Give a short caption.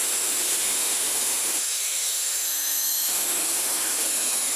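Angle grinder with a thin cutting disc cutting through the steel of a sugarcane machete blade: a loud, steady high whine with the hiss of the cut.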